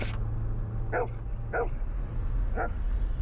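A dog barking inside a moving car's cabin, about five short separate barks spread over a few seconds, over the steady low drone of the engine and road.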